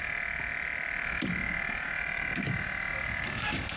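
A hooked peacock bass thrashing at the surface beside an aluminium jon boat as it is brought in on a fly rod: two brief sharp sounds about a second apart, over a steady faint background.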